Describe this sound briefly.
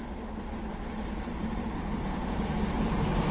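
Steam locomotive Clan Line, a Bulleid Merchant Navy class Pacific, approaching at speed with its train.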